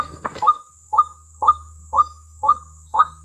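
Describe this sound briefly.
White-breasted waterhen calls.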